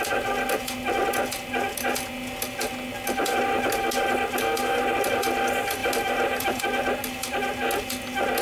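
Small hobby metal-turning lathe running slowly under power while winding copper wire onto a coil bobbin: a steady motor hum with many irregular ticking clicks, a little louder from about three seconds in.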